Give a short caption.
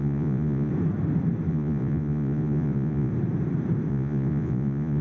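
Steady cabin noise of a Boeing 787 airliner in cruise, a dense low rumble heard from a window seat.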